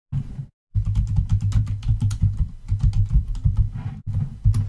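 Computer keyboard typing: a quick run of keystrokes entering a DiskPart command.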